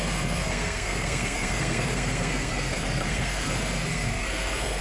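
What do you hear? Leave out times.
XCMG XE155DK crawler excavator's diesel engine running steadily, a low, even drone.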